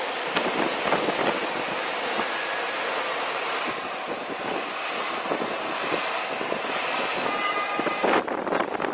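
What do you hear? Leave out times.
Street traffic heard from the top deck of a tour bus.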